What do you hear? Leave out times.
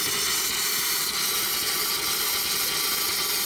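Compressed air at about 60 PSI hissing loudly and steadily out of an open RV water fixture as the water lines are blown out, with a few short spits.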